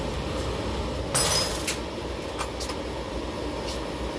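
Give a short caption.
Steady mechanical and air noise of a running Trane 90-ton rooftop unit heard at its open access door.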